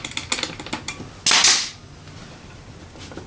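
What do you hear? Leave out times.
Pneumatic brad nailer firing brads into cedar boards.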